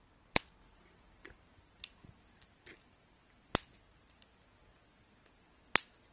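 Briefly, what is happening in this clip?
Small plastic LaQ building pieces, blue triangles and green joints, snapping together.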